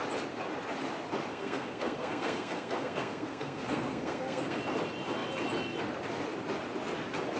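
Rameswaram Express passenger coaches rolling slowly over a steel truss railway bridge, their wheels clattering over the rail joints. A faint thin wheel squeal comes in about four and a half seconds in.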